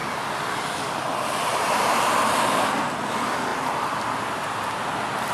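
Road traffic noise from the street beside the park: a car passing, its tyre noise swelling about one and a half seconds in and easing off again.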